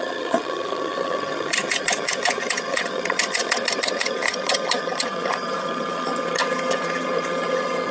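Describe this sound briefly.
Kitchen knife slicing a carrot into rounds on a cutting board.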